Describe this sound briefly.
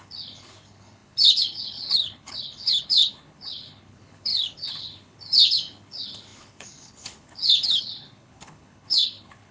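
Yellow white-eye (pleci Lombok, kecial kuning) calling over and over.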